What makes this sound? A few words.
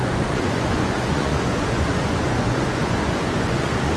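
stream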